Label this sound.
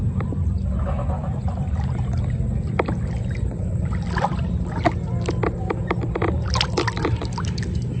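wading footsteps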